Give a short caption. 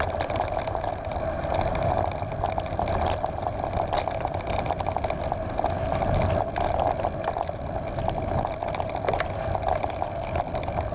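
A mountain bike rolling fast on a gravel track: wind rushing over the bike-mounted camera's microphone, knobby tyres crunching and rattling over stones, and a steady hum.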